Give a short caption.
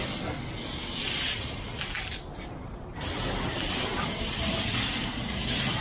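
Low-pressure soft-wash spray wand fed by a 12-volt pump, hissing as it sprays cleaning solution onto brick.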